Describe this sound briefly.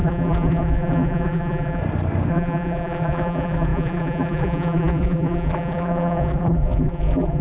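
Small motorcycle engine running steadily as it carries two riders along a dirt track.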